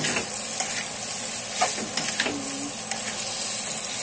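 Chicken pieces and ginger slices sizzling in hot oil in a wok, with a steady frying hiss. A spatula scrapes and knocks against the pan a few times as they are stirred.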